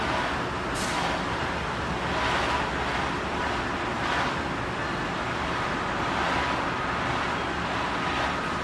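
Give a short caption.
Steady rumble of road traffic and engines.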